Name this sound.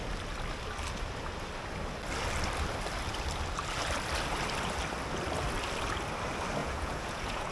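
wind and water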